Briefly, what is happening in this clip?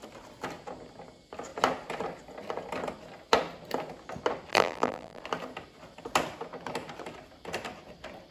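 Scattered clicks, knocks and light rattles of a metal product-elevation strip being slid into a plastic vending-machine spiral tray lane and clipped in place.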